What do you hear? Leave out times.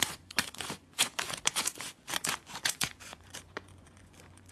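Plastic candy wrappers and a plastic snack bag crinkling as they are handled, with the bag being torn open, in three spells of crackling.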